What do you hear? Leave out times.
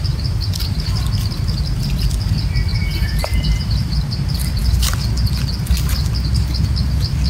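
Insects trilling steadily, a continuous high-pitched pulsing buzz, with a few short bird chirps now and then over a low rumble.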